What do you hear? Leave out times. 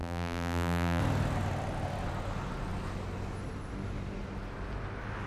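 Street traffic.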